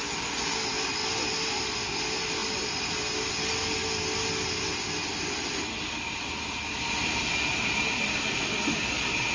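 Large band sawmill running, its blade sawing mahogany timber: a steady, loud whine and hiss. About six seconds in the sound dips briefly, then a steady whine returns.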